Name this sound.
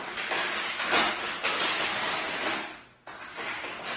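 paper bag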